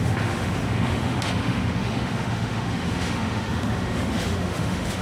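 Steady low rumble of a moving vehicle, road and engine noise, with a sharp click about one and a half seconds in.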